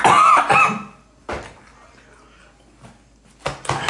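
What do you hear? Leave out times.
People reacting aloud to the sourness of freshly bitten citrus wedges.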